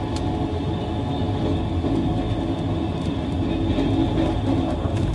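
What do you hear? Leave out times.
Passenger coach of a moving express train: the steady rumble of wheels running on the rails, with a few sharp clicks.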